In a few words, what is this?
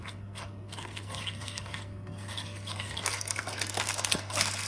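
paper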